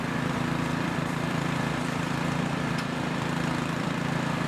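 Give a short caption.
A small engine runs steadily with an even hum.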